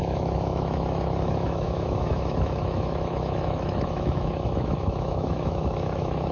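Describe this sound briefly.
Go-kart engine running steadily at speed, with a rough noise beneath it from the tyres on a gravel road.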